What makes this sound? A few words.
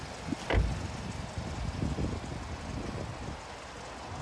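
car door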